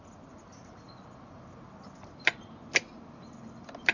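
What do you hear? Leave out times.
Sharp metallic clicks from an opened 12-volt electromagnetic battery disconnect switch.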